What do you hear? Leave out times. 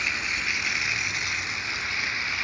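Battery-powered Trackmaster toy train engines running on plastic track: a steady whirring of small gear motors with little clicks from the wheels.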